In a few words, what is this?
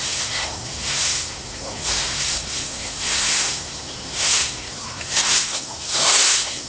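insects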